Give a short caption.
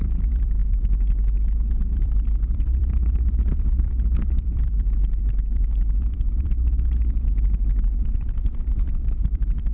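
Steady low rumble of a car driving slowly, heard from the vehicle carrying the camera.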